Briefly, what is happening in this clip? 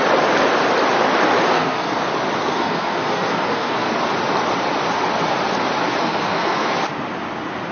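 A river rushing over a stony bed, a steady broad hiss of water.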